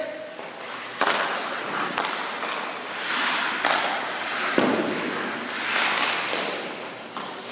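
Ice hockey goaltender's skate blades scraping the ice in repeated pushes and stops, with two sharp knocks, the louder about halfway through as the goalie drops down onto the ice.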